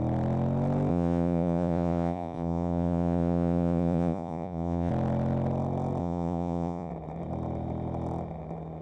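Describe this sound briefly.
Vehicle engine accelerating hard through the gears.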